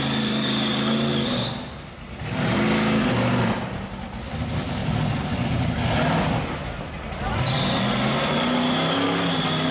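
Rock bouncer buggy's engine revving hard on a hill climb, with a steady high whine that glides up and drops away about one and a half seconds in. A rougher, uneven stretch of engine noise follows, and the whine returns near the end.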